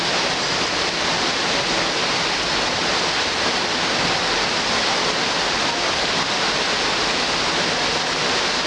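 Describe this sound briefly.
Heavy rain pouring steadily onto tree foliage: a dense, even hiss that holds at one level throughout.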